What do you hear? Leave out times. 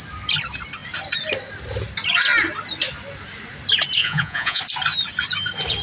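Birds chirping.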